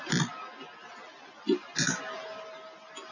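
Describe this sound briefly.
Typing on a computer keyboard.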